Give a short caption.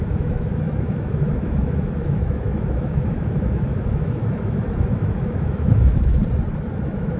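Car engine and tyre road noise heard from inside the cabin while driving at a steady speed: a steady low rumble and hum, with a few brief light ticks.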